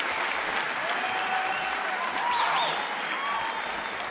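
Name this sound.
crowd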